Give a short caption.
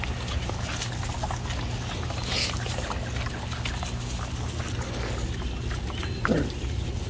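Goldendoodle puppies moving about.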